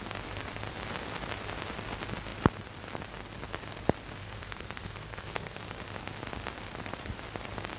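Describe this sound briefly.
Steady hiss and low hum of an old film soundtrack, with scattered clicks and pops.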